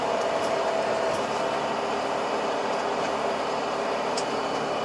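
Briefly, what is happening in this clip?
Tractor engine running at high revs.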